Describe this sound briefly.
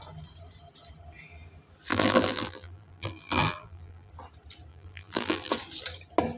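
Fried sambosas tumbling from a wire fry basket into a stainless steel pot, with the metal basket clinking against the pot: a run of sharp clinks.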